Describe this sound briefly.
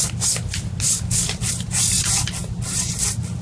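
Servo motors of a legged walking robot buzzing in short, rapid rasps as the legs step, with the robot's plastic feet scuffing on carpet, over a steady low hum.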